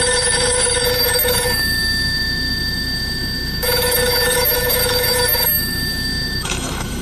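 Desk telephone's bell ringing twice, each ring about two seconds long, with a short clatter near the end as the handset is picked up.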